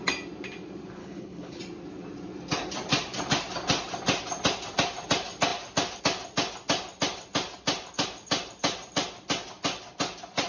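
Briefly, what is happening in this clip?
Blacksmith forging a red-hot railway spike: a few separate hammer blows on the anvil.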